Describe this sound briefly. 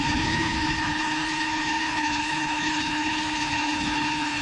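GEPRC CineLog35 cinewhoop FPV drone's motors and ducted propellers whining steadily, heard from the onboard camera.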